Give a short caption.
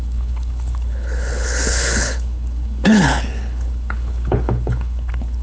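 Close-up eating of seafood boil crab legs.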